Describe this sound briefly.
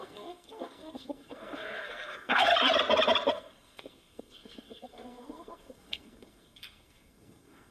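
Farmyard poultry calling: a busy stretch of clucking and squawks.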